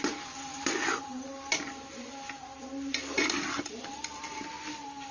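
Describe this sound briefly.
Slotted metal spatula stirring potatoes and cauliflower in a metal pot: scraping against the pot with several sharp clinks of metal on metal, over a steady low hum.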